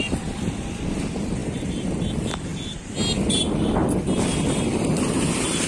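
Wind buffeting the microphone over choppy open water, with waves lapping and splashing on the shore; a steady loud rush that swells a little about two and a half seconds in.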